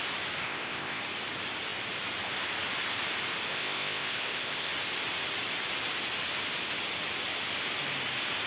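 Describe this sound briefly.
Nairobi River water rushing over rocks, a steady even noise that keeps up without a break.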